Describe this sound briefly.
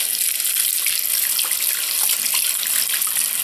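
Tap water running into a bathroom sink and splashing over a bar of soap on the drain, starting abruptly at full flow.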